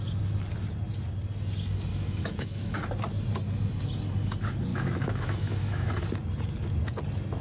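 Sharp, scattered clicks of metal barber scissors knocking together and of cardboard being handled as the scissors are packed into a cardboard box and the lid is pressed shut, over a steady low hum.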